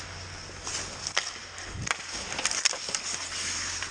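Ice hockey play on the ice: about five sharp clacks of sticks and puck, with skate blades scraping, over a steady low rink hum.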